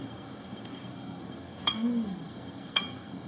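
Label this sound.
cutlery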